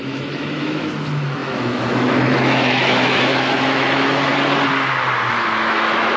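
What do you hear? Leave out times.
Smart Roadster Brabus's small turbocharged three-cylinder engine droning as the car drives.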